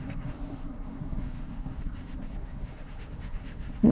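Water brush pen working Inktense ink on a plastic palette sheet and then across the paper: soft, irregular scratchy brush strokes over a steady low hum.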